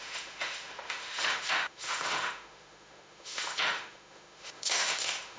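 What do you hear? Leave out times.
Sketchbook pages being turned by hand: a series of short papery swishes and flaps.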